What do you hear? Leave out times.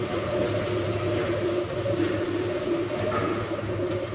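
Welding arc crackling steadily on a steel beam, over a steady low hum.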